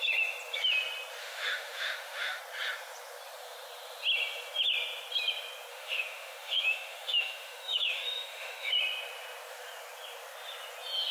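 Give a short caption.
Birdsong.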